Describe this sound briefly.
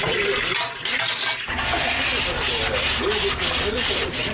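Rubber-gloved hands washing glassware at a stainless steel sink.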